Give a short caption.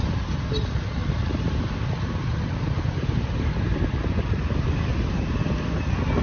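Street traffic: motor vehicles passing steadily.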